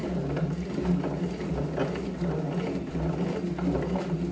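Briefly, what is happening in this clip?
Bat-rolling machine running its rollers over the composite barrel of a 2021 DeMarini CF Zen baseball bat, breaking the barrel in under pressure.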